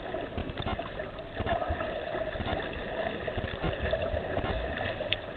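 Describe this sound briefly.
Muffled underwater sound picked up by a camera in a waterproof housing: a steady low hiss of water with scattered faint clicks and ticks.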